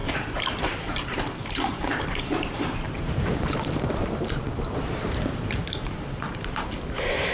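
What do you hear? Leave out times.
A person eating by hand close to the microphone: biting and chewing mouthfuls of small fried fish and greens, with many small wet clicks.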